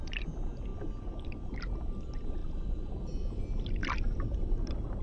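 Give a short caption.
Underwater sea ambience: a steady low rumble with scattered faint clicks and short squeaks.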